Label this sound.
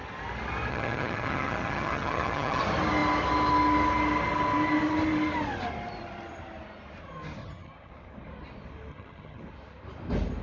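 garbage truck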